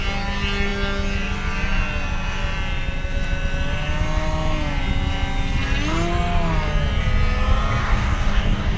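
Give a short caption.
Fox .45 two-stroke glow engine of an RC model airplane in flight, a propeller whine whose pitch rises and falls several times as the plane manoeuvres.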